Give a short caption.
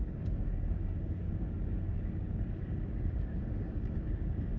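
Steady low rumble of a car cruising on a tarmac road, heard from inside the cabin, with a few faint clicks.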